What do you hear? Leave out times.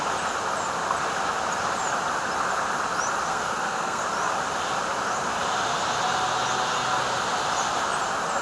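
Shallow river water rushing and splashing over rocks close to the microphone, a steady unbroken rush.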